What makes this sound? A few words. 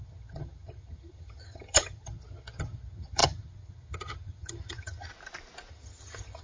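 door latch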